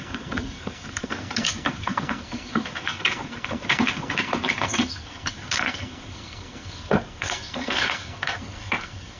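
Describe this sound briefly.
Scattered clicks, taps and scrapes of a screwdriver and loose metal parts against the metal chassis of a Crown Macro-Tech 2400 power amplifier being taken apart, with a few sharper knocks among them.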